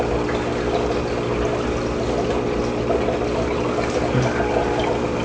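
Steady bubbling and trickling of aquarium aeration from air stones, with a steady low hum underneath.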